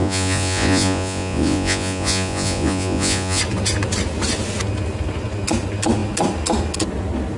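Wire whisk beating thick gram-flour batter in a bowl, a fast scraping and clicking of the wires against the bowl that stops about five seconds in. About a second later comes a quick run of about six sharp taps, the loudest sounds.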